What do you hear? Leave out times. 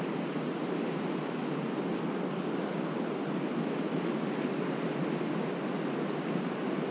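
River water rushing steadily over shallow rapids and riffles around the wading angler, an even rush of noise with a couple of faint ticks early on.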